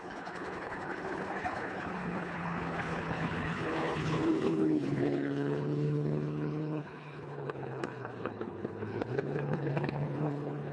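Rally car on a gravel special stage, its engine at high revs as it approaches and passes close about five seconds in, then pulling away with the engine note dropping. Several sharp cracks come as it drives off.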